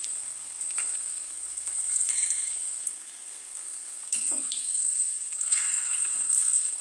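Batter-coated susiyam dumplings deep-frying in hot oil in a steel kadai, sizzling steadily, with a few light clicks of a perforated metal skimmer against the pan as they are turned. The sizzle grows louder about four seconds in.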